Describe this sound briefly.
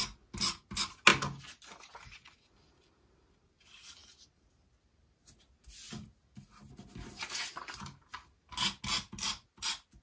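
Scrapbook paper strips being slid, lifted and pressed down onto cutting mats: rustling and scraping of paper with quick, sharp taps, coming in two flurries with a quiet stretch between them.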